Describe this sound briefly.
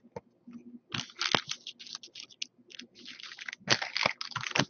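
Foil trading-card pack wrappers and cards being handled.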